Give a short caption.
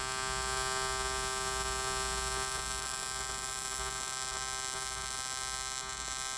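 AC TIG welding arc on aluminium at a fixed 100 amps from a trigger switch: a steady buzz with a high hiss.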